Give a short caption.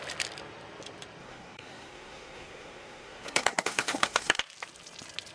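Car tyre rolling over a plastic mesh cup packed with candy.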